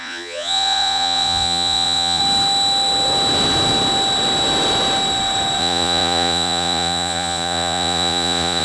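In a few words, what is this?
ducted fan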